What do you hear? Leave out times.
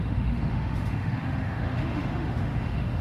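Steady low rumble of street traffic and vehicle engines, with a few short, faint high-pitched beeps spread through it.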